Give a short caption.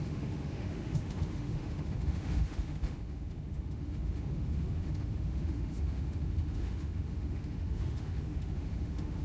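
Cabin noise inside a Boeing 777 airliner on landing: a steady low rumble of engines and airflow.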